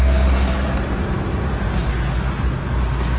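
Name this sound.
road traffic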